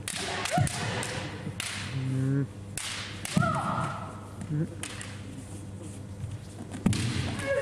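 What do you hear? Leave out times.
Kendo bout: bamboo shinai knocking together and against armour in a series of sharp clacks, with thuds of feet stamping on the wooden floor. Short shouts (kiai) come at a few points.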